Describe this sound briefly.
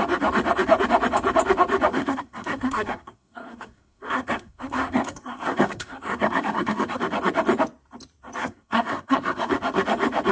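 Hand saw cutting wood in rapid back-and-forth strokes, trimming off a protruding piece.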